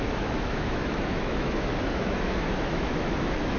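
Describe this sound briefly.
Steady, loud rushing roar of the Jinsha River's rapids churning through the gorge, an even unbroken noise with no distinct events.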